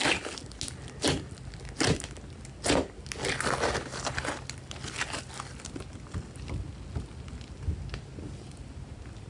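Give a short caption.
Thick pink slime with small beads being kneaded, pressed and squeezed by hand, giving irregular runs of sharp crackling and popping.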